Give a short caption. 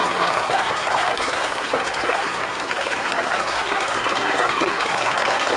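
Steady rush of flowing water, from white water pouring and churning over rocks, with many small splashes throughout.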